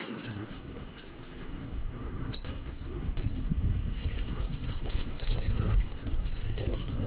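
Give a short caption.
Metal climbing rack of cams, nuts and carabiners clinking and jingling on a harness as a climber moves up a granite crack.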